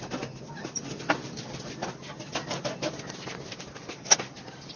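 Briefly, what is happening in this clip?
Scattered light clicks and knocks from a motorcycle's rear wheel, sprocket and axle being handled while the wheel is refitted.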